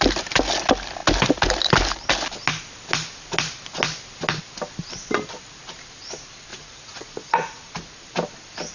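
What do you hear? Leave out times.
Repeated sharp knocks of a hammer tapping wooden stakes.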